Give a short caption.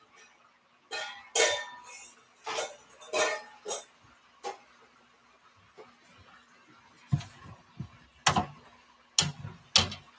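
Metal kitchenware clattering and clinking in a series of separate knocks as a wire cooling rack is fetched and handled.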